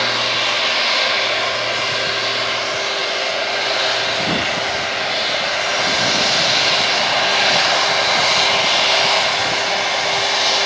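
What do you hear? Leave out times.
Jet airliner's twin turbofan engines running up for takeoff.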